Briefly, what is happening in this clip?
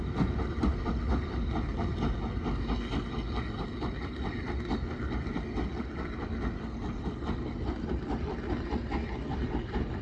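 Maunsell S15 two-cylinder 4-6-0 steam locomotive working away with its train, a steady rhythmic exhaust beat over the rumble of the coaches, growing fainter as it goes.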